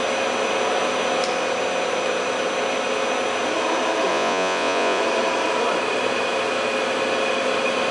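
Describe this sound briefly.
Drilling machine running with coolant flowing over the spindle and drill bit: a steady whir with several held whining tones over a hiss.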